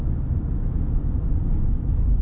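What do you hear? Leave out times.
Steady low rumble of a car being driven: road and engine noise, with scattered faint ticks.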